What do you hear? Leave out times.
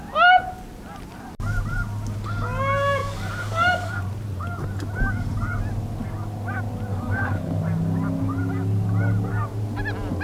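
A flock of snow geese calling.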